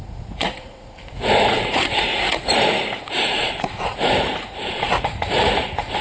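A person breathing close to the microphone in quick, puffing breaths, with several sharp clicks over it. The loudest click comes about half a second in and another about three and a half seconds in.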